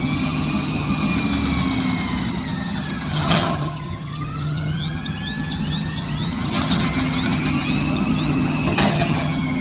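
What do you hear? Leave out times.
Emergency vehicle siren wailing.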